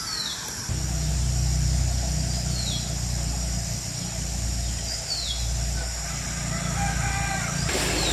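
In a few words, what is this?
rooster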